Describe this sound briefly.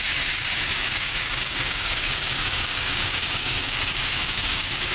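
KATO N-gauge 500 series Shinkansen model train running on its track, making a steady rushing hiss.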